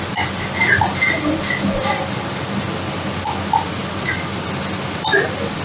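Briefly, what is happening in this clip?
A few faint, scattered computer-mouse clicks over near-silent room tone.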